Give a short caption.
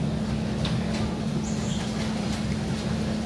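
Steady low mechanical hum with one constant pitch, with a few faint crisp clicks over it from a cat crunching dry kibble.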